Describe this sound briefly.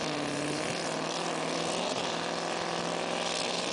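Scania V8 diesel pulling truck hauling a weight sled under full load.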